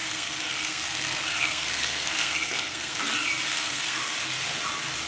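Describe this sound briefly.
Onion-and-spice masala sizzling in hot oil in a nonstick pan, stirred with a wooden spatula: a steady frying hiss.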